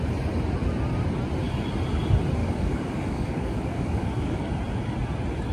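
Steady low wind rumble buffeting the microphone over the rush of breaking surf, with one brief bump a little over two seconds in.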